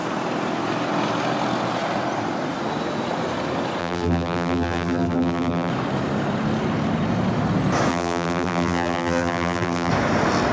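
City road traffic: a steady wash of passing cars, taxis and buses. About three and a half seconds in, a low engine note rises and then holds for a couple of seconds. The sound cuts out for an instant near the end.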